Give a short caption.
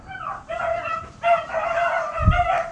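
A pack of beagles baying in a steady string of overlapping yelps and bays: hounds giving voice while running a rabbit.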